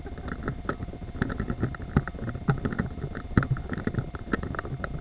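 Rumbling, rubbing and irregular knocking from an action camera jostled as its wearer walks, with a thin steady tone underneath.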